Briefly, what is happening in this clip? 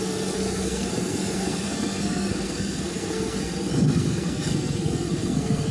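An engine running steadily.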